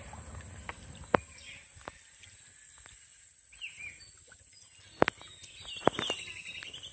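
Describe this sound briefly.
Birds calling outdoors.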